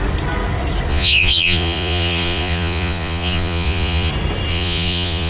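Budgerigars chirping: one loud, brief burst of chirps about a second in, with fainter short chirps around it, over a steady low background rumble.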